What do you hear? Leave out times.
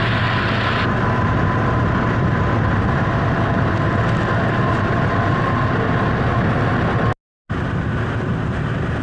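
A motor vehicle running steadily, with engine and road noise.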